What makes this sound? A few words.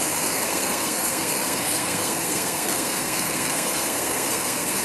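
rain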